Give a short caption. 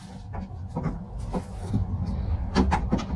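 Clicking, knocking and scraping of a car door's window regulator (metal rails, plastic pulleys, cables and motor) being worked loose inside the door frame and pulled out.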